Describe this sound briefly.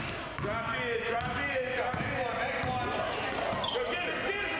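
A basketball bouncing on a hardwood gym floor, with many short thuds, under overlapping voices of players and spectators that run throughout in a large gym.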